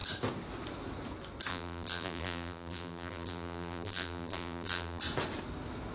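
Ikebana shears snipping willow branches: a dozen or so sharp, crisp cuts in uneven succession, with the stems rustling between them.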